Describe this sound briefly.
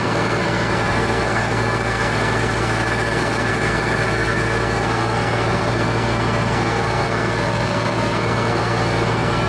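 Deutz DX 4.50 tractor's air-cooled four-cylinder diesel engine running at a steady speed, driving the hydraulics of a timber crane.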